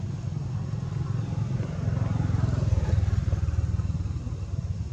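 Steady low rumble of background noise that swells for a second or two around the middle.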